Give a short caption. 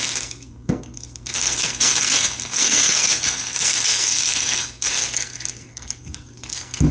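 A clear plastic bag crinkling as it is handled and filled with frosting, in two long spells.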